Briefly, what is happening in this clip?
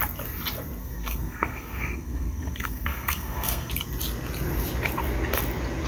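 Close-up mouth sounds of a person chewing french fries: many small clicks from the mouth, over a low steady hum.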